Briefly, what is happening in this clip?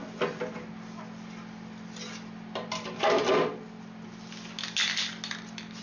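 Aerosol spray paint can hissing.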